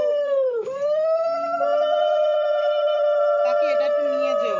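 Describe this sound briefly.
Conch shells (shankha) blown together in long, held notes at slightly different pitches.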